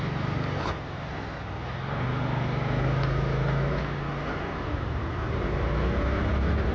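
Motor scooter's small engine running while riding, with road and street noise around it and a sharp click about a second in.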